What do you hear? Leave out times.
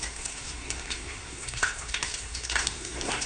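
Soup simmering in a steel pot, with drips and light clinks.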